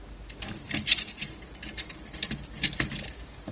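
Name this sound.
wire handling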